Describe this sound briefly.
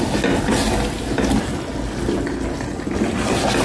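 Raw chicken pieces dropped and pressed into a stainless steel pot of wet marinade, with a slotted spoon knocking and scraping against the pot in irregular clanks.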